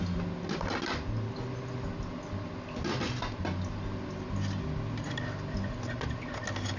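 Clicks and clatter of a 2.5-inch Kingston SSD being handled and pressed into place in a laptop's plastic drive bay, with the loudest knocks about a second in and again about three seconds in, and a few lighter ticks after.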